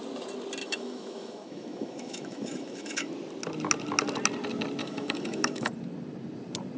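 Kitchen prep sounds: a run of sharp clicks and scrapes as fresh dill is worked against a metal box grater. The clicks come thickest about halfway through, with a few scattered taps near the end.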